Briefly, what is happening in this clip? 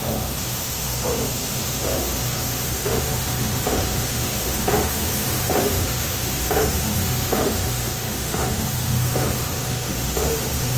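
Niagara M-200 200-ton OBI air-clutch punch press running with a steady low hum.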